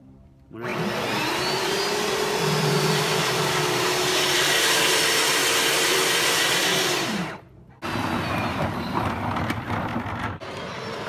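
Power Wheels ride-on toy Corvette's electric drive motors whining as its plastic rear wheels spin in a burnout, the whine rising about half a second in and then holding steady. It stops briefly about seven seconds in, then starts again, more uneven, as the car drives off.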